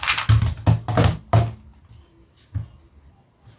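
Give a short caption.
A 2x2 speedcube turned fast in three bursts of plastic clicking and clacking, with knocks as it is handled.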